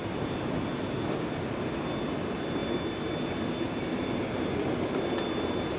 Meggenhorn, Schweiz - Raddampfer
Anlegen eines Raddampfers am Steg.
Juni 2001
Tascam DA-P1 / 1. Kanal: TLM 103, 2.